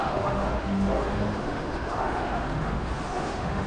walk along one of the loudest streets in shibuya with an end stop on some backyard